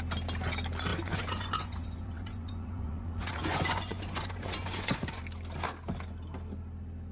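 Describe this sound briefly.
Loose scrap metal clinking and clattering as a rusty bench vise is dragged and lifted out of a pile of junk.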